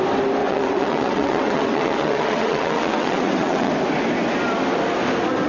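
A field of dirt-track racing pickup trucks running flat out past the grandstand, many engines blending into one loud, steady noise.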